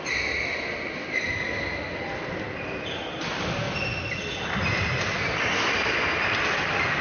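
Badminton hall sounds: short high squeaks of sports shoes on the court floor and a few sharp racket-on-shuttlecock hits, echoing in a large hall. A denser background hiss comes in about five seconds in.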